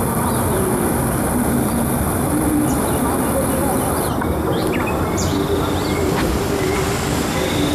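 Outdoor ambience of insects buzzing steadily, with a thin high buzz that stops about four and a half seconds in, and a few short bird chirps.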